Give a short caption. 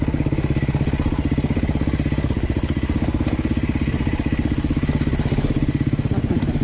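Engine of an off-road trail vehicle working over rough, rocky ground.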